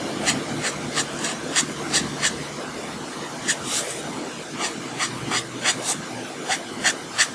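Copic marker nib stroking back and forth on printer paper: faint, quick scratchy strokes, about four a second, in runs with a brief pause about two and a half seconds in.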